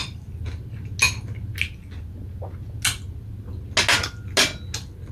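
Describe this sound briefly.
Metal chopsticks and a metal spoon clicking and clinking against ceramic bowls and plates, in many light, irregular taps.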